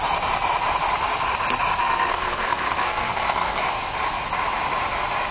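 Steady recording hiss in a quiet room, with one faint click a little under two seconds in.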